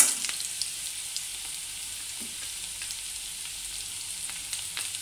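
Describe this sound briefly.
Onions, whole spices and ginger-garlic paste sizzling in hot oil in a kadai, with a steady hiss and scattered small crackles.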